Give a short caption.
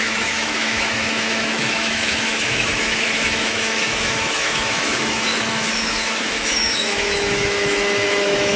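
Machinery of a hydraulic cardboard baler running steadily: a constant rushing mechanical noise with a low hum.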